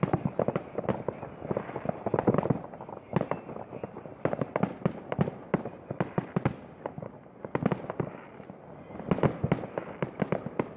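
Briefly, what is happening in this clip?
Many fireworks going off across a city.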